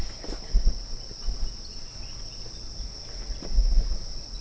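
Crickets chirring in a steady, high-pitched night chorus, over low uneven rumble and bumps from the camera being carried and handled.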